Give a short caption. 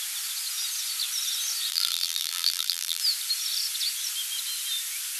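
Songbirds singing in quick, twittering phrases that come in repeated bouts over a steady hiss.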